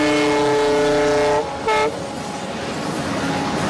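Diesel locomotive horn sounding a long chord that cuts off about one and a half seconds in, followed by a short toot. After it, the freight wagons rolling past with a steady rumble of wheels on the rails.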